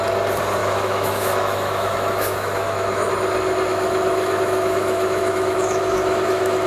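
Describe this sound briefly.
Milling machine spindle running steadily with a steady whine and hum as a spiral-fluted cutter works into the big end of a crankshaft.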